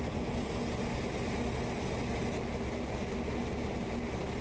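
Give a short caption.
City bus engine idling with a steady low hum, heard from the driver's seat while the bus waits in a queue.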